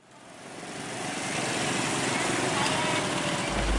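Street traffic sound fading in: small motorcycle engines running close by, with voices mixed in.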